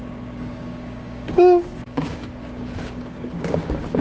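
Cardboard packaging rustling as the box is opened and a snare drum is handled inside it, with light clicks and knocks that grow busier from about two seconds in. A short pitched sound about one and a half seconds in is the loudest thing heard.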